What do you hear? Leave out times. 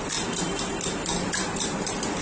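Wire whisk beating eggs and sugar by hand in a glass bowl.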